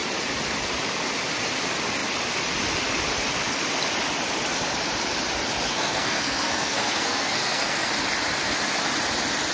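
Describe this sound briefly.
Mountain stream rushing over rocks and small rapids: a steady, even rush of water.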